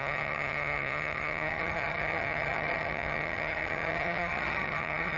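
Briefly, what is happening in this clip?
Racing go-kart engine at full race pace, recorded onboard, its pitch dropping as the driver lifts off for corners and climbing again on acceleration, several times over.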